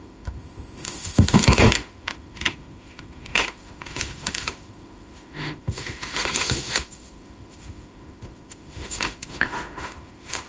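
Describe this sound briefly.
Paper and card being handled in short, scattered spells of rustling and crinkling.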